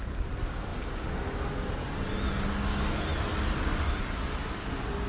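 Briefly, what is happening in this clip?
A motor vehicle passes.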